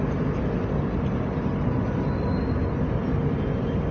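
Steady low background rumble of room noise, with no distinct event.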